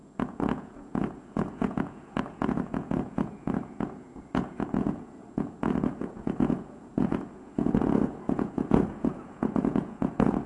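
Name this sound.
fireworks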